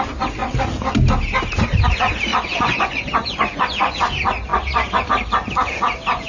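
A flock of young chicks peeping continuously: a rapid run of short, high, downward-sliding chirps, several a second, from many birds at once. There is a dull bump about a second in.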